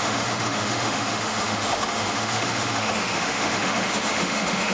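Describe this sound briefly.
Building-site machinery running: a steady engine drone throughout, with a few faint knocks.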